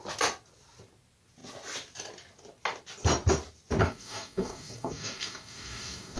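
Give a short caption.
Rustling of a cloth spread over a wooden workbench and irregular knocks from handling a small wooden rocking chair.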